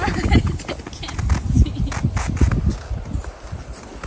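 Footsteps crunching on snow in slippers, a run of uneven crunches, over a low rumble of wind on the microphone.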